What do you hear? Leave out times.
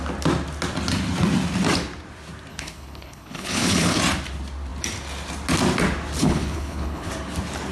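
A cardboard shipping carton being unpacked: a knife slitting the packing tape, and the flaps pulled apart and pushed open with scraping and rustling. Sharp knocks of cardboard are scattered through it.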